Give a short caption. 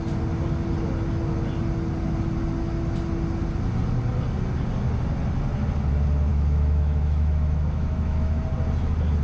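Inside a Scania L94UB/Wright Solar single-deck bus on the move: its 9-litre five-cylinder diesel running under load, the engine note holding steady pitches and stepping to new ones several times.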